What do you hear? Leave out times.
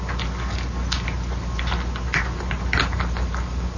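A cat eating soft food from a ceramic bowl: faint, irregular clicks of chewing and licking.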